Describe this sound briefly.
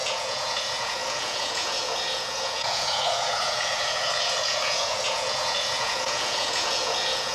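A steady, even rushing noise like running water, with little low end.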